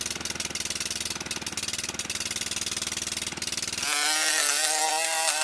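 Walk-behind lawn mower's small single-cylinder engine running steadily. About four seconds in, the sound changes to a louder, higher engine note that wavers slightly.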